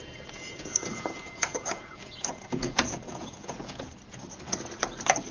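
Irregular small knocks, taps and scrapes of a wooden offcut wedge being pushed and worked into place against a window frame by hand, with the loudest few close together near the end.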